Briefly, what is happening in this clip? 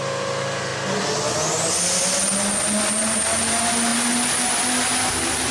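Twin-turbocharged Dodge Viper GTS V10 engine running hard on a chassis dyno.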